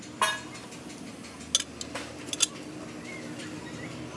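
Long-handled socket wrench on a tractor wheel's nuts: a handful of sharp metal clinks over a steady low hum.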